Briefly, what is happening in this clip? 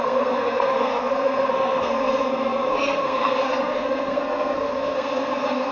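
A steady droning hum.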